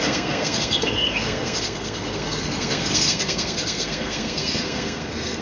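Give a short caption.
Small caged birds chirping in short, scattered calls over a steady low background rumble.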